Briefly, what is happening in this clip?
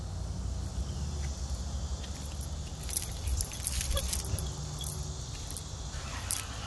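Background ambience: a low steady rumble.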